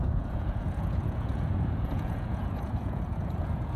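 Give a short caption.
Honda XR motorcycle running while riding a rough off-road track: a steady low rumble mixed with rough road noise.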